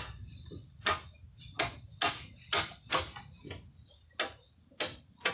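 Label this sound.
machete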